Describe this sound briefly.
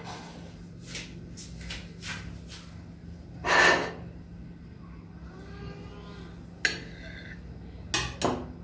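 A metal table knife clinking and scraping on a porcelain plate as a slice of cake is cut.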